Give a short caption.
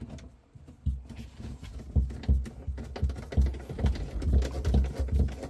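Screws being driven back in during refrigerator reassembly.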